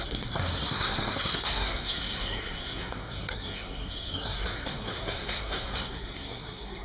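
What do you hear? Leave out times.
Woodland ambience with birds singing high and thin in the background.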